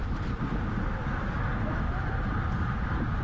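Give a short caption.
Steady wind rushing over the microphone of a camera on a bicycle moving at racing speed.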